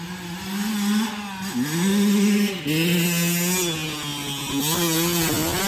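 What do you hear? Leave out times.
Dirt bike engine revving up and dropping back again and again as it is ridden around a motocross track.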